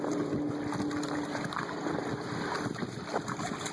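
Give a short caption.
Dogs wading in shallow lake water at the shore, with small irregular splashes and sloshing.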